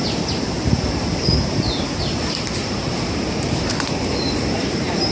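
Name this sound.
bird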